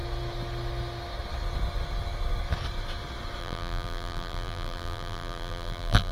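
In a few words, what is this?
pool pump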